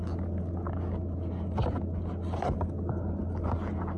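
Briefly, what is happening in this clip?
Plastic-and-cardboard blister pack being handled and pried at by hand, giving scattered crinkles, scrapes and clicks.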